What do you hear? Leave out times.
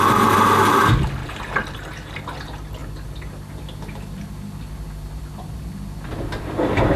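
Hoover Dynamic Next front-loading washing machine mid-wash: the drum tumbling the wet load with sloshing and clatter.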